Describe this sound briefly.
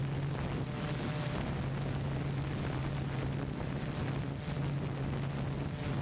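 Wind buffeting the microphone in uneven gusts, over a steady low hum.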